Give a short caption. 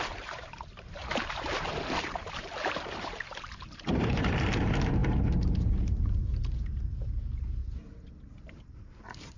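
Bison drinking at a stock tank.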